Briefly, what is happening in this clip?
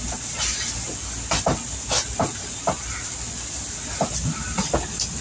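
Scattered light clicks and knocks of hands working in a plastic bowl and handling a plastic tub of shredded cheese.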